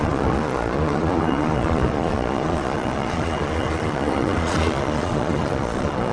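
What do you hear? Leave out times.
Steady ambient noise of a busy city street, an even, unbroken din.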